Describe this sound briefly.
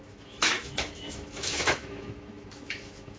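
Scattered clicks and knocks of a laptop motherboard and its small parts being handled and set down on a wooden desk, over a steady faint hum.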